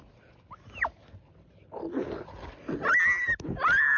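A boy howling in a high voice, dog-like: a short falling yelp about a second in, then two long howls near the end, the first held steady and the second swelling and falling away.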